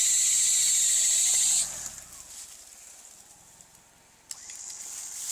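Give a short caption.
Electric winch on a Geo Tracker running under load while pulling the truck out of a creek.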